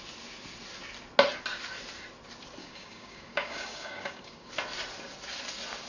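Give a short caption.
Plastic wrapping rustling as it is pulled off a leather bag strap, with a handful of sharp clinks from the strap's metal clips.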